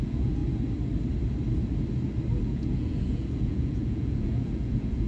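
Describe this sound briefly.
Steady low rumble of a Boeing 737-800's CFM56 engines and the airflow, heard inside the passenger cabin during the descent on approach with the flaps extended.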